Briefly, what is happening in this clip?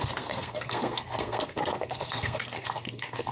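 A dog eating soft pulled pork and mashed squash and potatoes from a bowl, very close up: continuous irregular wet chewing, lapping and smacking with many small clicks.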